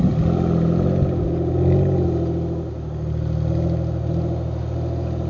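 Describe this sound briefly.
Off-road trial buggy's engine revving and labouring under load as it climbs over obstacles, its pitch rising and falling with the throttle.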